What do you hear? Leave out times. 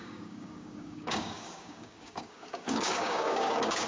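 Collapsible steel scissor gate of an old Flohrs traction elevator car being slid shut.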